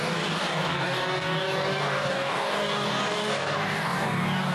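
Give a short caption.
A pack of small four-cylinder compact race cars racing at full throttle. Several engine notes overlap and rise and fall in pitch as the cars pass.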